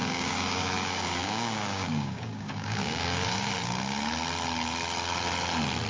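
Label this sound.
car engine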